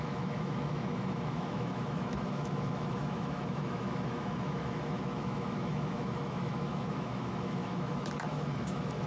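Steady mechanical hum with faint steady tones, like a fan or ventilation running. A few light clicks stand out, the loudest about eight seconds in.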